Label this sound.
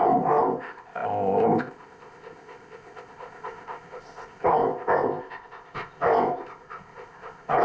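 dog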